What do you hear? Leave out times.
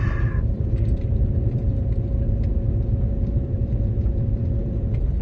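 Car engine and road rumble heard from inside the cabin while driving slowly.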